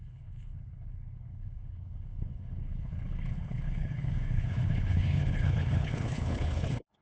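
Diesel locomotive hauling a train toward the listener, its engine rumble growing steadily louder, then cut off abruptly about six and a half seconds in. A few faint bird chirps follow.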